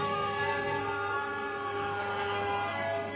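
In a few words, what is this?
train horn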